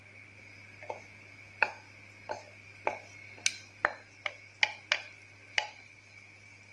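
Wooden spatula knocking and scraping against a glass bowl while gram flour is pushed out into a pan: about a dozen short, sharp taps, irregularly spaced over some five seconds.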